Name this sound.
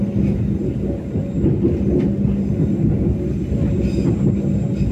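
train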